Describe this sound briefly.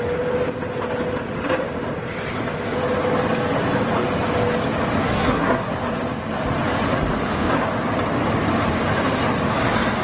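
High-reach demolition excavators working: heavy diesel engines and hydraulics running under load while the demolition attachment breaks up a concrete building and chunks of concrete crunch and tumble onto the rubble. A steady high whine runs through most of it.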